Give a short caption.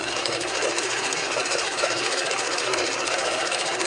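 Old film projector running: a fast, even mechanical clatter over a motor tone that rises as it gets up to speed. It starts and stops with a sharp click.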